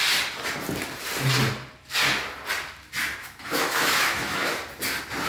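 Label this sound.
footsteps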